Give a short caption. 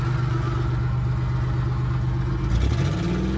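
Minivan's 60-degree V6 engine running as the van is driven, heard from inside the cab.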